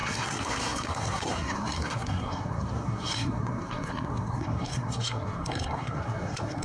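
A pirogue being paddled over calm water: light splashing and dripping from the paddle, with scattered small clicks and knocks.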